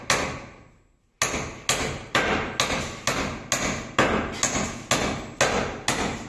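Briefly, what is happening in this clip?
Hammer driving nails into timber ceiling brandering battens under the roof trusses.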